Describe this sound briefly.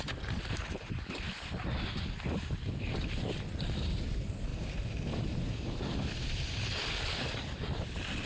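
Wind buffeting a skier's camera microphone at racing speed, with skis carving and scraping on packed snow through a series of turns.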